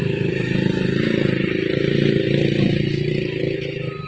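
Diesel engine of an orange Mitsubishi Fuso 220 PS truck running steadily at low revs while the truck sits slid into the roadside ditch on a slippery mud road.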